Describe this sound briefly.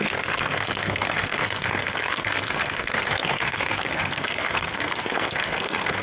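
Crowd applauding, many hands clapping at once in an irregular patter.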